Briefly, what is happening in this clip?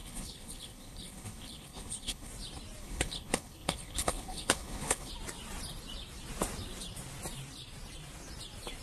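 Small birds chirping in the background.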